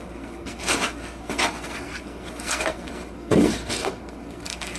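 Packaging being handled during unboxing: about six short rustles and knocks of plastic and box packing, the loudest a thump about three and a half seconds in.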